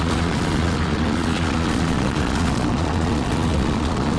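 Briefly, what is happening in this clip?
Pot of Puerto Rican rice with beans simmering, a steady bubbling and hiss with scattered small pops as the cooking water boils down into the rice.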